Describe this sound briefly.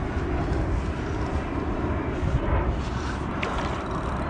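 Wind buffeting the microphone in a steady low rumble, over a constant wash of shallow water.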